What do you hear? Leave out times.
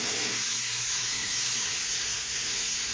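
Steak frying in a pan on a gas stove: a steady sizzle.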